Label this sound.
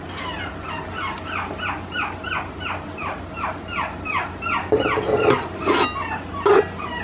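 puppy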